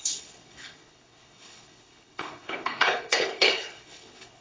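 Kitchen utensils clinking against crockery: a couple of sharp clinks at the start, then a quick run of about six ringing clinks in the second half and one more near the end.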